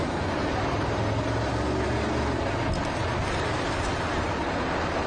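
Steady low engine rumble under a constant wash of outdoor noise, without breaks or changes.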